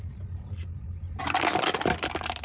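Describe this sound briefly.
Car engine running with a low steady hum.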